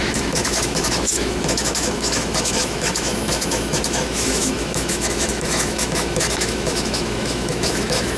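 Pen writing on paper: a run of short scratchy strokes, with one sharper tick about a second in.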